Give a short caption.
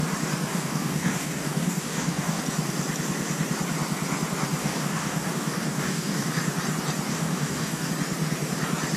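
Small handheld torch burning steadily over wet pour paint, a continuous hiss that stays even throughout.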